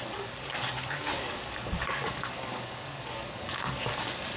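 A hardcover book's paper pages being leafed through by hand, making a few soft rustles and flicks, the clearest about two seconds in and near the end.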